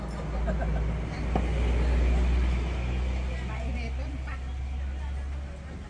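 Low engine rumble of a motor vehicle close by, swelling to its loudest around the middle and easing off toward the end, with faint voices and light clinks of spoons in bowls over it.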